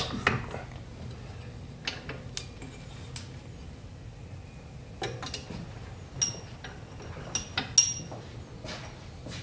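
Metal tools and parts being handled: a quick run of sharp clicks at the start, then scattered clinks and taps, several with a bright metallic ring, the sharpest about seven and a half seconds in.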